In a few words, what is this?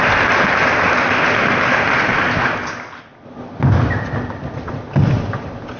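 applause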